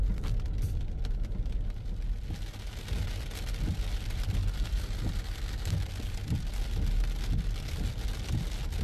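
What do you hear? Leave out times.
Rain hitting a car's roof and windshield in scattered taps, heard inside the cabin over the low rumble of the car rolling slowly on a wet road.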